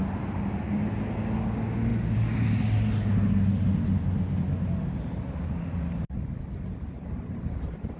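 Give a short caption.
Road traffic on a busy city street.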